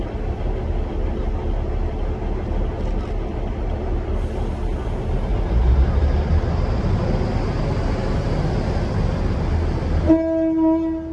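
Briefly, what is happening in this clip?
ScotRail Class 156 Sprinter diesel multiple unit running at the platform.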